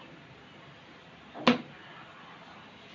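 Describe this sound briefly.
A few knocks from handling a bowl and metal spoon on a tabletop.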